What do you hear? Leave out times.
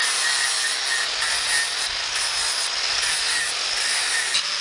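Angle grinder with a 60-grit flap disc grinding a steel sledgehammer head.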